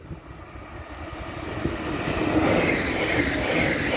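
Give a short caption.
Electric multiple-unit passenger train approaching and running past at speed.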